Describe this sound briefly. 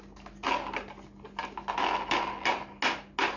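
Plastic toy trains handled and moved about on a wooden tabletop: many sharp clicks and knocks, with stretches of scraping and rattling as they are pushed along.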